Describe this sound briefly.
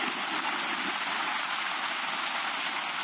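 Fountain jets spraying and falling into a shallow pool: a loud, steady rush of splashing water.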